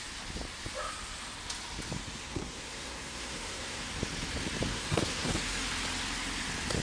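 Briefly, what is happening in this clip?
Road traffic passing on a city street: vehicles swell up and fade away.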